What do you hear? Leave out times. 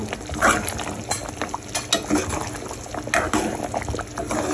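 Large spoon stirring and ladling thick oxtail stew gravy in a pot, the liquid sloshing, with scattered knocks and scrapes of the spoon against the pot.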